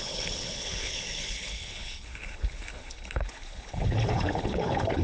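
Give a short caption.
Scuba diver breathing through a regulator, heard underwater: a soft hiss on each inhale.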